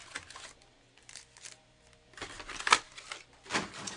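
Cardboard trading-card box and its foil packs being handled on a table: quiet rustling, then a few sharp knocks and clicks as the packs are stacked and the box is set down, the sharpest about three seconds in.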